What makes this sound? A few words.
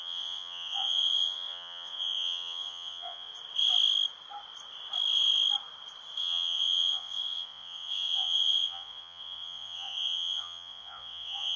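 crickets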